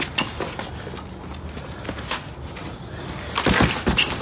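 Sharp thuds of boxing gloves landing punches and shoes scuffing on concrete during sparring: a few single knocks at first, then a quick flurry of hits about three and a half seconds in.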